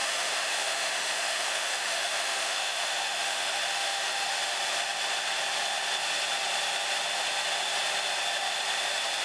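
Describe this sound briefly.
Spindle of a Raketa 5-axis CNC router running at high speed as a conical bit mills a water-cooled block of stone: a steady, high-pitched whine over cutting hiss.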